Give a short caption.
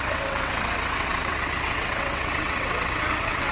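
Diesel engine of a JCB 3D backhoe loader running steadily at low revs.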